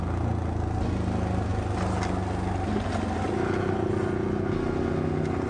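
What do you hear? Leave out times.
Yamaha R15 V3's 155 cc single-cylinder engine running steadily as the motorcycle is ridden, its note changing a couple of times.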